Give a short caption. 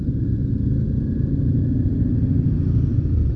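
Steady low engine rumble of side-by-side UTVs idling while parked.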